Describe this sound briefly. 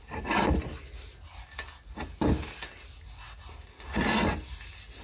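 Metal seed-planter part being scrubbed with a small hand wire brush and rubbed down with a rag: soft, quick rubbing strokes.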